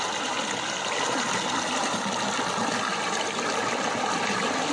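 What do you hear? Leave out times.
Water running and trickling steadily.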